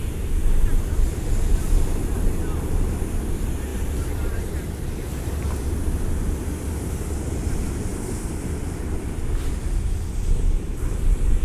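Wind buffeting a phone's microphone: a low, rumbling noise that swells and fades.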